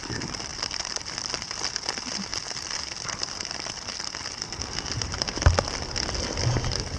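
Wet snow or freezing rain (the camper can't tell which) pattering steadily on the tent and tarp fabric, a dense crackle of small ticks that sounds like rain. Near the end a man's voice cuts in with a falling tone.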